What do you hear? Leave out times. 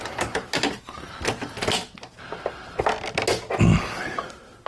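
Hard plastic clicks and knocks as a Corvette instrument cluster's black plastic rear cover is set onto the cluster housing and pressed into place.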